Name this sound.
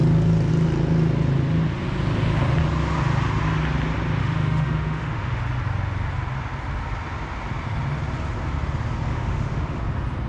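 car traffic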